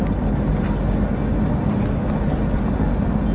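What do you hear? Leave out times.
Steady low rumble and noise of ship ambience on an old archive film soundtrack.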